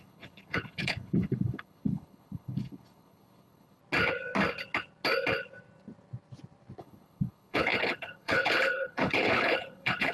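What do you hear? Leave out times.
Kittens playing with a string toy on the floor: scattered light clicks and taps.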